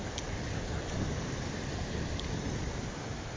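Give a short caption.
Steady rush of a shallow river riffle flowing over rocks.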